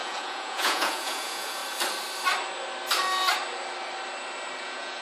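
Grain-puffing machine popping potato pellets into chips: several sharp pops in the first three and a half seconds, some followed by a brief hiss, over the machine's steady running noise. After that only the running noise is left.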